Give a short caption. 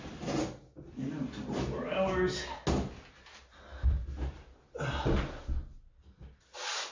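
Blue painter's tape pulled off the roll in a series of short rips and pressed along the panel seams of a tub surround.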